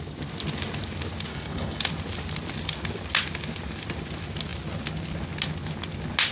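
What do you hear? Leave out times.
Burning wood embers crackling.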